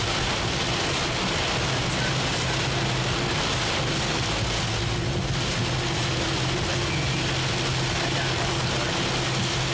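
Heavy rain hitting the car's roof and windshield, heard from inside the moving car as a steady hiss, over a steady low hum of engine and tyres.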